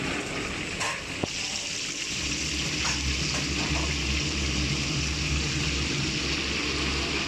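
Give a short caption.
Deep frying: battered grouper sizzling and bubbling in a wok of hot oil, with a few light clicks of the metal ladle against the wok.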